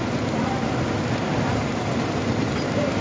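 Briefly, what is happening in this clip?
An engine running steadily, a low even drone with no break.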